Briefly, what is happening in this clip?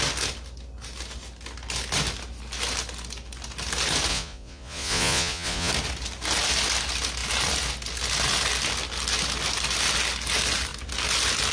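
A white carrier bag crinkling and rustling irregularly as it is handled and cut open with scissors.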